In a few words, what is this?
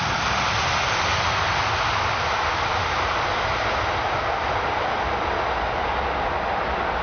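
jet airliner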